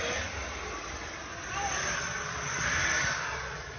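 BMW X5 E70 pulling through deep snow with all-wheel drive: engine running under load while the tyres churn through the snow, the noise swelling twice, about two and three seconds in.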